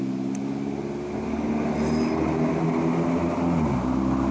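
Spinning reel being cranked to bring in a hooked fish, its gears whirring steadily and the whir shifting up and down in pitch a couple of times as the cranking speed changes.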